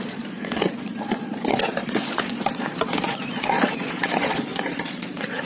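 Small wooden-handled hand hoe chopping and scraping into soil and roots: an irregular series of sharp strikes, with loose earth pattering down.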